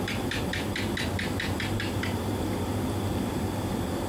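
A quick run of about a dozen sharp, high clicks, about five a second, stopping after about two seconds, over faint steady background hiss.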